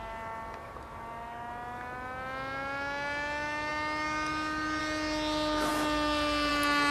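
Motor of a Depron foam RC model F-22 Raptor whining in flight overhead, one steady pitched drone that grows louder as the model comes nearer. Its pitch rises slightly about two and a half seconds in, then sinks slowly toward the end.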